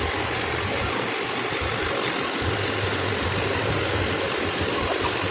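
A steady low mechanical hum under a constant hiss, like a motor running, with a short high rustle just before the end.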